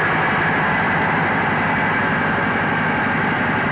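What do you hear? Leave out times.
Diesel engine of a mobile rice mill running steadily, belt-driving the rice huller, a loud continuous mechanical drone.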